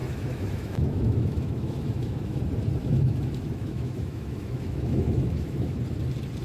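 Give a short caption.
Steady heavy rain with low rolling thunder that swells up several times.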